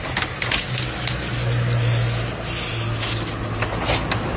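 Printout paper being handled, a finger rubbing and tapping on the sheet: scattered clicks and short rustles over a steady low hum.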